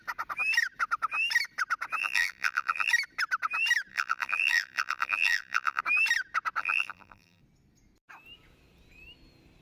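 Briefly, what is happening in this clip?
Grey francolin calling.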